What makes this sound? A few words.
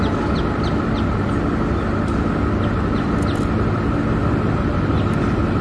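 engine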